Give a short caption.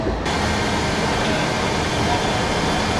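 Steady machinery drone with high whining tones, from a berthed warship and the dockside.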